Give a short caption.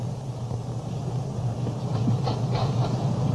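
Hammer blows on a metal stake being driven into the ground.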